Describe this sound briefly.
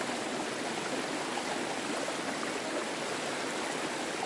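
Stream water running steadily, a constant, even rush of flowing water.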